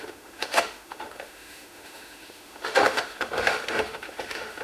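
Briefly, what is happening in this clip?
Stiff cardstock rustling and crackling as hands press and shift a glued paper roof into shape, with scattered light clicks and taps.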